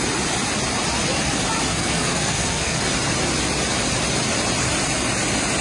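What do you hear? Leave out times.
Waterfall pouring into its plunge pool: a steady, even rush of falling water.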